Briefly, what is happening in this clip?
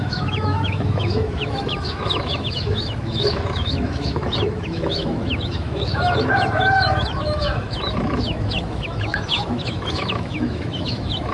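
Ducklings peeping: a constant stream of short, high chirps.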